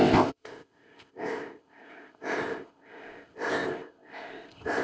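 A hiker's heavy breathing from exertion: a loud voiced exhale at the start, then steady rhythmic in-and-out breaths about one cycle a second.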